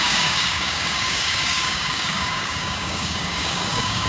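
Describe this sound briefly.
Airbus A320 jet engines running at taxi power as the airliner rolls past: a steady whine of several high tones over a rushing sound.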